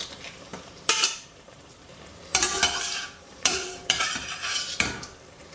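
Wet spaghetti dropped from metal tongs into a hot pan of clam sauce, sizzling in four short bursts, with the tongs clinking against the pots.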